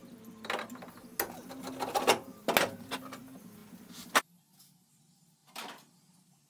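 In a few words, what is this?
air tool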